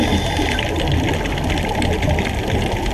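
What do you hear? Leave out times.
Underwater water noise heard through a camera housing.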